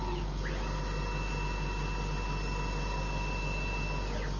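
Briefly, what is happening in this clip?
Steady machine hum from a diode laser cutter mounted on a DIY CNC mill.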